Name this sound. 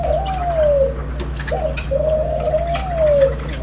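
dove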